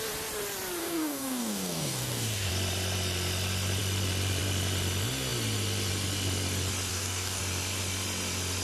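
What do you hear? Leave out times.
Small metal parts and screws clicking and knocking as a four-stroke grass-trimmer engine is assembled by hand, over a faint steady hum.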